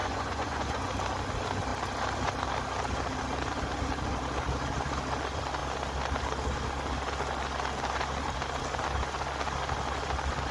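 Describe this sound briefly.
Motorcycle engine running steadily at cruising speed, mixed with wind and road noise from riding.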